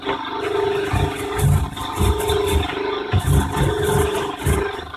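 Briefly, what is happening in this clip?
Small laminating roller rolled back and forth over resin-wetted spread-tow carbon fabric on a board: a rough rubbing rumble in repeated strokes, with scattered low bumps.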